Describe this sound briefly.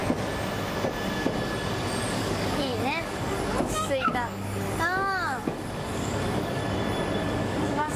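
Shinkansen bullet trains moving along the platform, with steady running noise.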